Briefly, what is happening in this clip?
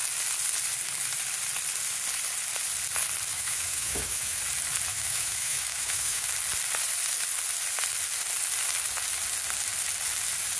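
Burger patties frying in a Trangia camp-stove pan: a steady sizzle, with a few faint ticks.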